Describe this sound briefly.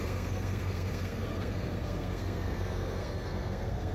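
Tow vehicle's engine idling steadily: an even low hum under outdoor noise.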